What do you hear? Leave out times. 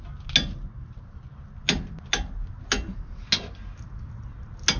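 Torque wrench ratcheting on the wheel hub's bolts as they are tightened to 75 ft-lb. A quick run of ratchet ticks comes first.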